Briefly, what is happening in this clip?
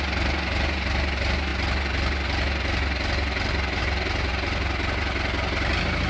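Fiat 65-90 tractor's diesel engine running, mostly at idle, its note shifting a few times.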